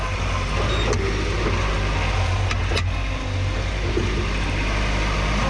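Skid-steer loader's engine running steadily under the operator, with a couple of short metallic clanks about one and three seconds in.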